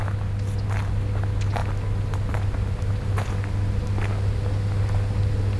Chooz, centrale nucleaire - nuclear plant
Chooz, centrale nucléaire - nuclear plant
Chooz, France, 30 July 2011